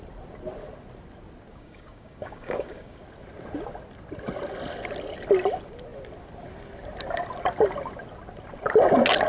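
Muffled underwater sound picked up by an action camera's waterproof housing submerged in the sea: quiet water movement with scattered gurgles and bubbling. A louder burst of splashing comes near the end as the camera breaks the surface.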